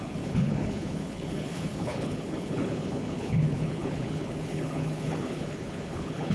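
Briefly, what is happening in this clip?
Punch press on an aluminium cookware circle blanking line, stamping out pot circles.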